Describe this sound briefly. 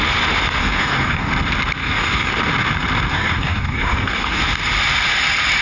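Loud, steady rush of freefall wind buffeting the microphone of a skydiver's body-worn camera.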